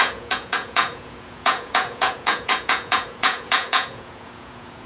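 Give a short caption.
A small hammer taps a crank bearing cup (race) into a steel bicycle frame's bottom bracket shell, seating the cup.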